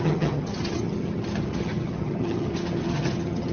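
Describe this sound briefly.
Thin plastic carrier bag rustling and crinkling as it is opened and handled, a run of irregular crackles.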